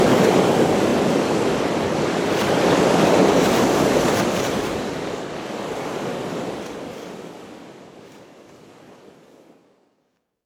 Wyspa Sobieszewska, Gdańsk, Poland - Morze dzień
Morze dzień rec. Rafał Kołacki
8 June 2015, ~13:00